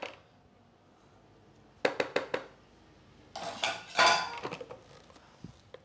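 Spatula knocking and scraping against a food-processor bowl while thick bean dip is scraped out. A quick run of four or five knocks comes about one and a half seconds in, and a longer, louder scrape follows about a second later.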